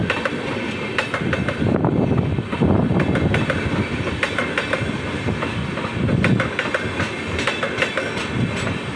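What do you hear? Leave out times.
Express train of LHB passenger coaches passing close by, its wheels clattering over the rail joints in a steady run of clicks over a continuous rolling rumble.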